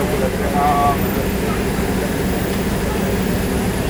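Steady low drone of a train's diesel locomotive, with a voice calling out briefly in the first second.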